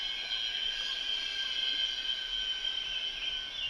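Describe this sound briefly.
Rainforest insect chorus.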